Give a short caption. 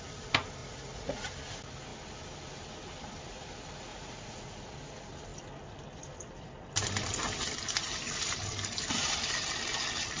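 Tofu hamburg patties sizzling in a frying pan.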